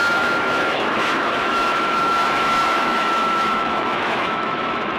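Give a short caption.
F-35B Lightning II's Pratt & Whitney F135 jet engine running as the jet rolls along the runway: a steady high whine over a broad rush of noise.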